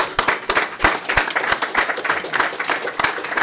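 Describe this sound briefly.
An audience applauding in a small room, with many overlapping hand claps that begin just before and thin out soon after.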